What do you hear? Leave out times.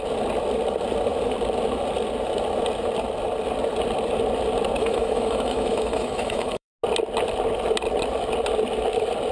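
Mountain bike riding over gravel and dirt tracks: a steady rolling and wind rumble as heard through a camera mounted on the moving bike.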